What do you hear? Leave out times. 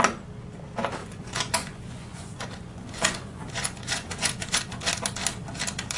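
Irregular clicks and light knocks of a stepper motor's multi-pin round connector being handled, pushed into and fitted onto a panel socket on a CNC motor controller box, in scattered clusters.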